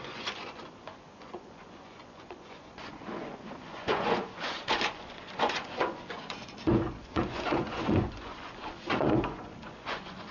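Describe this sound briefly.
Irregular knocks and scrapes of wood being handled.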